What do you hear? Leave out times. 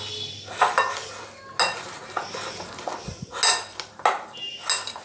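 Steel spoon clinking and scraping against a bowl while stirring cauliflower florets into a thick coating of flour, spices and a little water. There are irregular clinks and knocks, a few of them louder.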